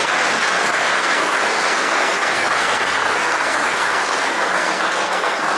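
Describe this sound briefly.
Audience applauding.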